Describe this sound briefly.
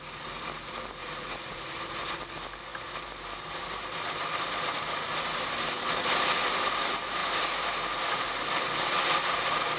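Heavy wind noise buffeting a camera sealed in a waterproof case and strapped outside a Pontiac Fiero at track speed.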